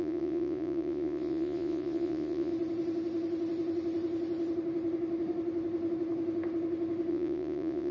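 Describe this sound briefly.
Air spray gun hissing as it sprays paint.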